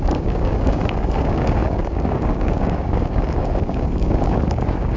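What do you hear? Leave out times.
Steady wind rush buffeting the microphone of a camera on a motorcycle at highway speed, with the motorcycle's running mixed in underneath.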